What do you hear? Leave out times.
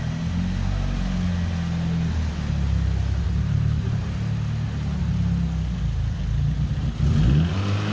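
Nissan Pulsar GTi-R's turbocharged four-cylinder engine idling.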